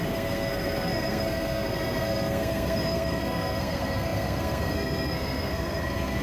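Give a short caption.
Helicopter heard from inside the cabin: a steady engine and rotor drone with a whine held on a few steady pitches.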